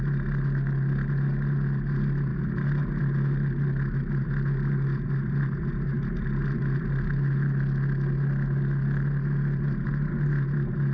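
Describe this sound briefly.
Can-Am Maverick Trail 800 side-by-side's Rotax V-twin engine running at a steady pitch as it drives along at an even speed.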